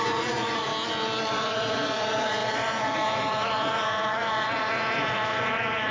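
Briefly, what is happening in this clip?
A pack of 500cc modified racing hydroplanes' two-stroke outboard engines running flat out together, several high-pitched engine notes overlapping in a steady whine.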